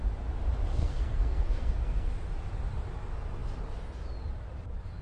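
Wind buffeting the microphone: a steady low rumble with a broad hiss over it.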